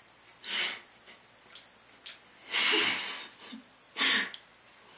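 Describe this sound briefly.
A few soft scuffs.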